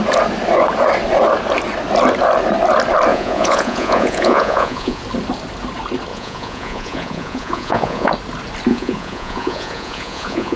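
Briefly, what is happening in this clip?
Thick red sauce worked with a wooden spoon in a wooden bowl, in two spells of wet mixing and sloshing, with scattered light clicks and knocks of spoons and clay spice bowls between.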